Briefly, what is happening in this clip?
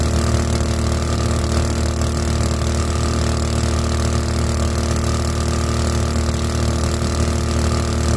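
Small gasoline boat motor, the '224' driving a 7-inch two-blade prop, running steadily at cruising speed under way on a flat-bottom jon boat.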